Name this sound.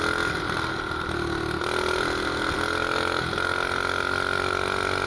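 mini bike engine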